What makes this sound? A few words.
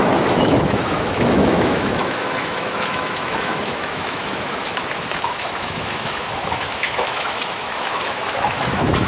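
rain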